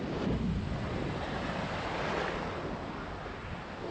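Ocean surf breaking and foaming around a camera held at water level in the shallows, a steady rushing wash that swells about two seconds in, with wind buffeting the microphone.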